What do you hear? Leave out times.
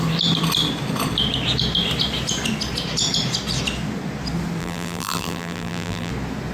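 A metal spoon clinking lightly against a steel tumbler during spoon-feeding, with a cockatiel's short high calls.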